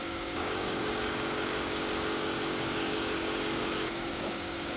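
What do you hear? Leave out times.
Kärcher electric home pressure washer running: a steady motor-and-pump whine under the high hiss of the water jet.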